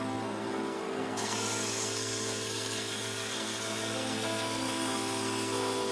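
Band saw running with a steady motor hum while its blade cuts through a board of oak. The hiss of the cut drops away briefly about half a second in and again near the end.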